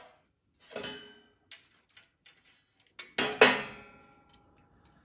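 Small metal clicks and ticks as carburetor linkage and parts are handled on a small engine. About three and a half seconds in comes one loud metallic clank of a tool or part, which rings briefly and fades.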